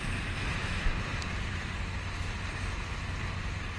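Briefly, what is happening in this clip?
Honda BF 9.9 four-stroke outboard motor running steadily at speed, driving an inflatable dinghy over choppy water.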